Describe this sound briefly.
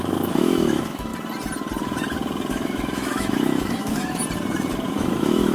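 Motorcycle engine running at low speed in stop-and-go traffic, with a few brief throttle rises.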